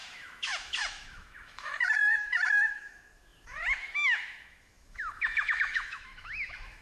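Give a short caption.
Lyrebird singing: a varied, continuous run of loud whistled notes, many sliding quickly downward in rapid series, broken up by sharp clicks and a few short held tones.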